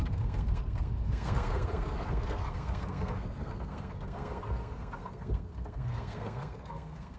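Rain falling on a car, heard from inside the cabin over the car's low rumble, with small scattered ticks of drops. A windshield wiper sweeps across about five and a half seconds in.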